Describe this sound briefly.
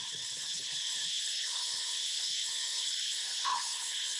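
Steady high-pitched drone of forest insects, with no pauses or changes.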